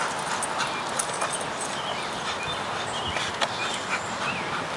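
A dog running and jumping on bare dirt: scattered soft footfalls and small knocks as it plays with a hanging inner tube.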